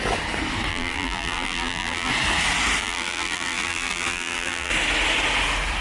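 A vehicle passing on a wet street: its tyres hiss on the wet road, swelling to a peak about three and a half seconds in and then fading.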